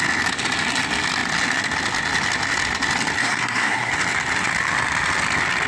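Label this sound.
toy train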